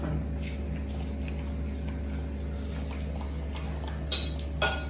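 Light clicks and ticks of eating utensils against dishes over a steady low hum, with two sharper clinks a little before the end.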